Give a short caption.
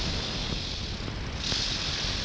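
Dirt bike engine running under throttle while riding a muddy dirt track, with wind on the microphone. The sound dips briefly a few times as the throttle is rolled off.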